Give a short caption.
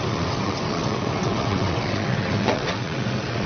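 Steady low rumble of a working restaurant kitchen.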